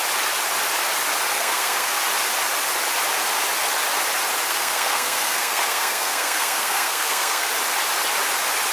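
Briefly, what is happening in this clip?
Waterfall: water pouring and splashing in a steady, even rush with little low rumble.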